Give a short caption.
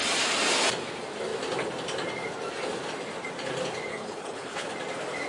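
Freight train cars rolling past on the rails.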